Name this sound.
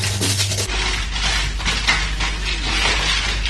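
aluminium foil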